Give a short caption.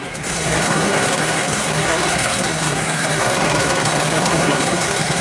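Hightex MLK300-6040 automatic programmable pattern sewing machine running steadily as it stitches a shoe upper held in its template clamp.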